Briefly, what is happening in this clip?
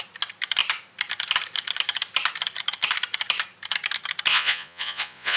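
Fast typing on a custom mechanical keyboard fitted with unlubed Dragon Fruit linear switches: a dense, continuous run of key clacks broken by a few brief pauses.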